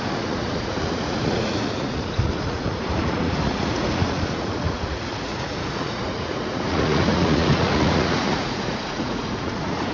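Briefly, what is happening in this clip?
Small Baltic Sea waves breaking and washing up a sandy shore.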